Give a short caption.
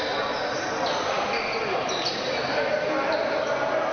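Basketball game on a hardwood gym court: a ball dribbling and players' indistinct shouts and chatter, echoing in a large hall. Two short high-pitched squeaks stand out over the steady din.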